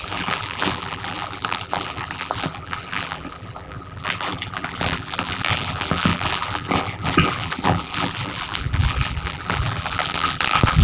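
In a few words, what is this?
plastic packaging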